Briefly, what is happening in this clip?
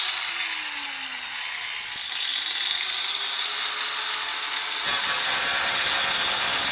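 Electric power tool working continuously, with its motor stopping and restarting several times; after each restart its whine rises as the motor comes back up to speed.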